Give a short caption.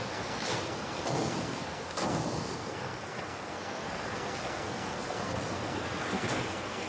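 Steady hiss of heavy rain, with a string of sharp, irregularly spaced snaps as blind rivets are set and their mandrels break off. A few short high whines come from the Hilti RT 6-A22 cordless riveter's motor pulling the rivets.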